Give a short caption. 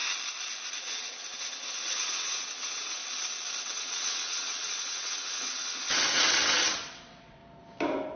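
MIG welding arc on steel.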